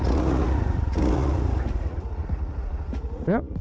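Boom Vader 125cc single-cylinder four-stroke engine running with no exhaust fitted, revved twice in the first second and a half and then settling back to a steady idle.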